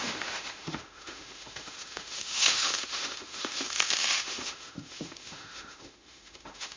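Plastic mailer bag crinkling and tearing as it is pulled open, with a bubble-wrapped package handled out of it; the loudest crinkling comes about two and a half seconds in.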